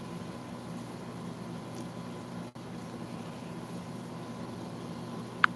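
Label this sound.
room noise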